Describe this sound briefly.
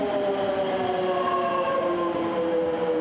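Odakyu 1000-series electric train running past, its traction inverter whining in several tones that glide in pitch over the rumble of wheels on rail.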